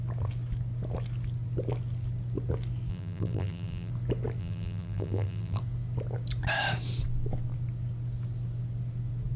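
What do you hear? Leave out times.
A person gulping a fountain drink from a paper cup, with many small, soft swallowing and mouth clicks.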